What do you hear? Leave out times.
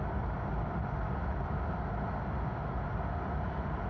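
Cabin noise of a Hokkaido Shinkansen bullet train running at speed through a tunnel.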